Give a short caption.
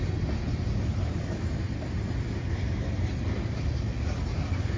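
Freight train cars rolling past close by: a steady rumble of steel wheels on rail with clickety-clack over the joints.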